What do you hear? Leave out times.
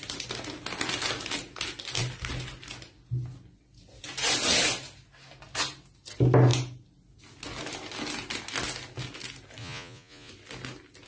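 Masking tape being pulled off the roll and torn into strips in several loud rips, amid crinkling and rustling of thin plastic film being folded and pressed down by gloved hands.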